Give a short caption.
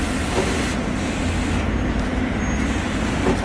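Bombardier TVR rubber-tyred guided tram standing at a stop, its onboard equipment giving a steady hum, with several sharp hisses of compressed air being let out.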